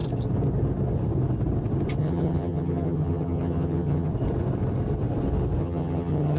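SH-60 Seahawk helicopter hovering close by: a steady, loud rumble of rotor and turbine noise, heard through the glass of the deck-level catapult control station.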